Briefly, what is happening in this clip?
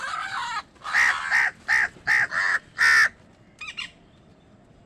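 House crows cawing.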